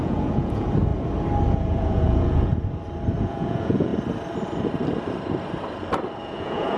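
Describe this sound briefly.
London Underground 1992 Stock train drawing to a stop at the platform.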